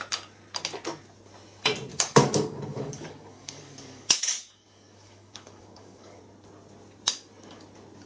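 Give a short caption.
Sharp metallic clicks and taps in quick runs.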